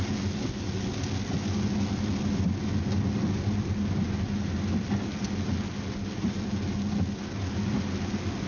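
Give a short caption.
Inside the cabin of a Volvo S90 driving in heavy rain: a steady low rumble of tyres on the wet road, with rain on the car.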